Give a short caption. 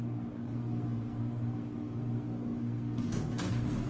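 Steady low electrical hum inside a hydraulic passenger elevator cab.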